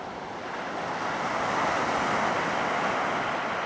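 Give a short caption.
Ocean surf breaking on a sandy beach.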